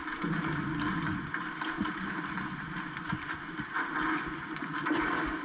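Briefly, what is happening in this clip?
Underwater sound picked up by a camera in its waterproof housing: a steady hum and hiss with scattered clicks and knocks.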